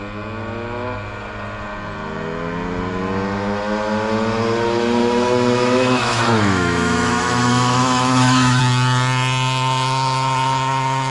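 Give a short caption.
Two-stroke 50 cc engines of a Balkan 50 moped and a pocket bike, racing and revving higher as they approach.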